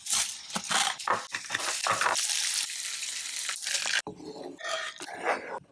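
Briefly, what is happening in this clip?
Kitchen knife cutting on a wooden chopping board in short strokes as bacon is sliced.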